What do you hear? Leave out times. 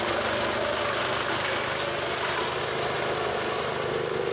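Bruks 1006 ST wood chipper running on its separate 720 hp engine while chipping logging residue.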